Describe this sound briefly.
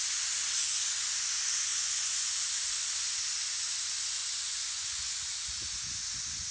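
Compressed-air paint spray gun hissing steadily as it lays red paint on car body panels.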